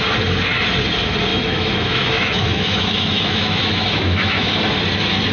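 Steady low mechanical drone of machinery running in a fishing boat's hold, with a brief low thump about three and a half seconds in.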